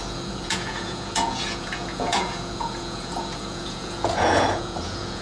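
A metal ladle clinking against a stainless steel pot and colander as boiled goat trotters are lifted out of their broth, with a short splash of dripping liquid about two thirds of the way through.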